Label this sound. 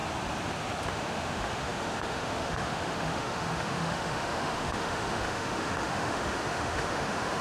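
waterfall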